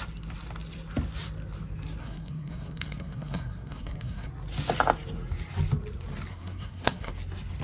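Soft rustling and light taps of taro leaves being handled as a paste-spread stack is rolled up, over a steady low hum.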